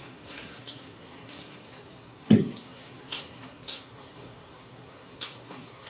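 Close-up eating sounds of a person tearing and chewing roast pork leg with his hands: scattered wet smacks and sharp clicks from the mouth and fingers, with one louder short thud about two and a half seconds in.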